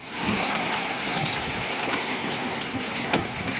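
Fly ash brick plant machinery running steadily, a mechanical noise with a few sharp clicks and rattles.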